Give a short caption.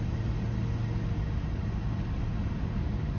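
1964 Plymouth Valiant cruising, heard from inside the cabin: a steady, nice and quiet low hum of engine and tyres.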